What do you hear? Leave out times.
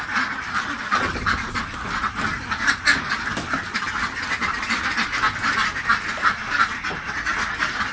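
Flock of domestic ducks quacking continuously, many calls overlapping without a break.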